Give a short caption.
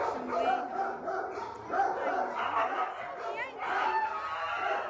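A dog vocalising almost without pause in long, wavering, talk-like whines and howls, broken by two short breaks.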